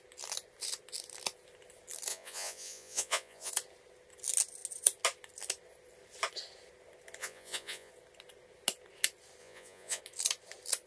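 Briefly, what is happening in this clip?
Carving knife whittling a wooden handle by hand.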